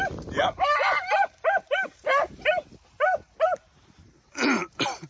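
Hunting beagles barking on a rabbit's trail: a quick run of short, evenly repeated yelps, about three a second, which stops after about four seconds, then two louder, harsher barks near the end.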